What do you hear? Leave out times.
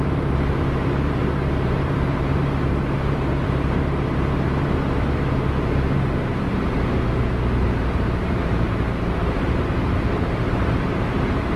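Piper Tomahawk's four-cylinder Lycoming engine and propeller droning steadily in flight, heard inside the cockpit with air noise over the airframe. Late on, the engine note drops slightly in pitch.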